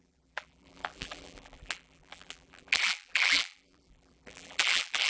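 Clicks and handling noise from a WORX cordless rotary hammer being turned over in its plastic bag, then two short, loud rushing bursts, about three and four and a half seconds in.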